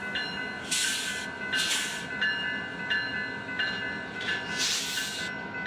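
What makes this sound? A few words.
train horn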